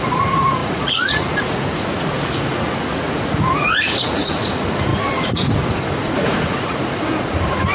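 Infant long-tailed macaques giving high, thin squeals that sweep steeply upward. A single cry comes about half a second in, a cluster of several around three and a half to four and a half seconds in, and another near the end.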